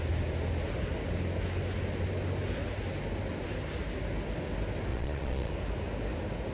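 Steady rush of flowing river water with a deep rumble underneath.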